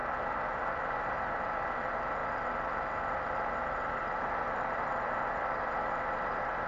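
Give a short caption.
Resurfacing machine's spinning cutter head taking a pass across the aluminium deck face of a ZAZ Tavria cylinder head, making a steady whine of several tones over a hiss. This is a flattening pass after the coolant passages were built up with argon (TIG) welding.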